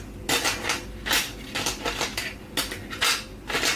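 Light, irregular clicks and rustles of hands handling things close to the microphone, about a dozen small taps and scrapes with no steady rhythm.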